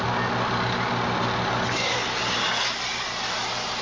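A truck engine running steadily with an even low hum, and a brief hiss about one and a half seconds in that lasts about a second.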